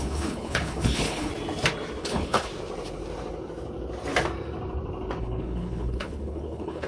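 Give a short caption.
Scattered small plastic clicks and knocks from a cable being handled and a DisplayPort plug being pushed into the rear port of a computer monitor.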